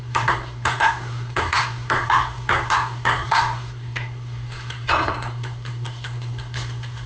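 Table tennis rally: about a dozen sharp celluloid-ball clicks off paddles and the table, three or four a second. The rally stops after about three and a half seconds. Near the fifth second one more hit comes, then a ping pong ball bouncing with smaller, quicker taps until it settles.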